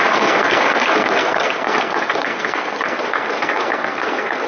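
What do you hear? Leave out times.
Audience applauding.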